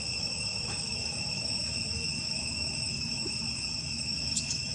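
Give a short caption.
Insects droning steadily at a high, unbroken pitch.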